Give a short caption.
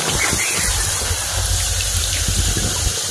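Deep-frying nokshi pitha sizzling and bubbling in mustard oil in a kadai as hot oil is ladled over it.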